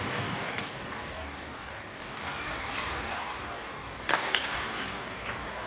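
Ice hockey game on the rink: a steady hiss of skating and play, with one sharp crack about four seconds in, the loudest sound, followed by a couple of lighter clicks.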